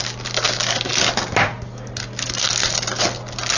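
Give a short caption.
Trading-card pack wrappers crinkling and tearing as hockey card packs are opened, in repeated irregular bursts with sharp clicks.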